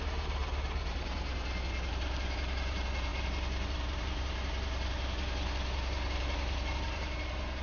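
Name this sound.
forklift engine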